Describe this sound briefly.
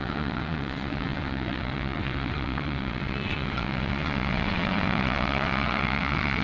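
Heavy diesel machinery running steadily.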